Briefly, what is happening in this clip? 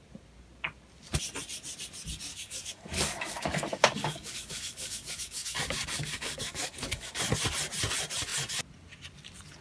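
Metal pump barrel being scrubbed by hand with an abrasive cleaning paste. A few light clicks of handling come first.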